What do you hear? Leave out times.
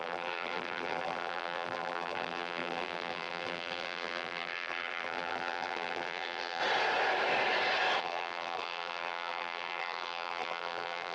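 Union Pacific freight train's diesel locomotives approaching with a steady engine drone that grows louder as they come closer.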